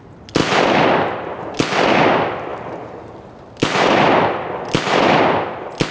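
Smith & Wesson Model 19 .357 Magnum revolver firing four shots of .38 Special 148-grain wadcutter loads, in two pairs about a second apart. Each crack is followed by a long echo that fades out over about a second.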